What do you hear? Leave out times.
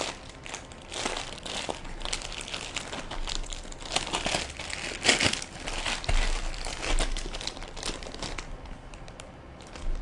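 Small clear plastic bags holding screws and case accessories crinkling as they are handled and pulled open, in irregular bursts.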